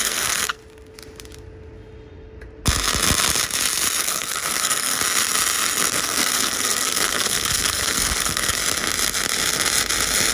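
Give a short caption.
Electric arc welding on steel: long runs of crackling, hissing arc that stop and start. In the gaps between runs there is a steady hum and a few knocks and clinks, and a sharp bang comes just before the last run.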